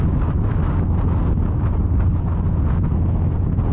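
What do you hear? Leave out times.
Harley-Davidson Street Glide's V-twin engine running at road speed, with wind rushing over the microphone.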